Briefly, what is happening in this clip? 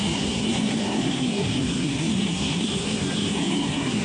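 Indian Railways express passenger coaches (LHB type) running past at high speed: a loud, steady rumble and clatter of wheels on rail with rushing air.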